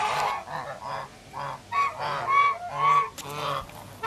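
A group of domestic geese honking: a rapid run of short, overlapping honks, several a second.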